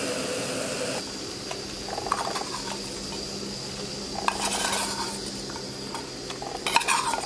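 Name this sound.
frying pan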